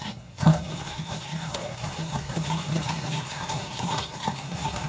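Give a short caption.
Wire whisk beating egg yolks and sugar in a glass bowl.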